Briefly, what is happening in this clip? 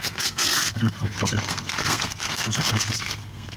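A paper courier bag is handled and torn open: irregular crinkling and rustling of the paper.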